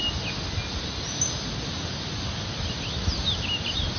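Outdoor ambience: a steady low background noise with a few short, high bird chirps, most of them in a cluster about three seconds in.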